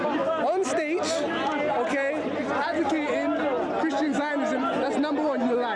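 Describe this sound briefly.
Speech only: men's voices talking over one another.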